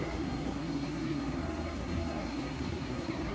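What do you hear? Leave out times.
Heavy CNC lathe (Hankook PROTEC-9NC) running: a steady machine noise with a held hum.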